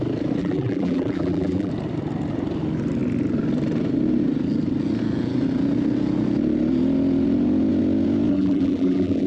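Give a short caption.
KTM 500 EXC-F dirt bike's single-cylinder four-stroke engine running under way, its pitch rising and falling as the throttle opens and closes.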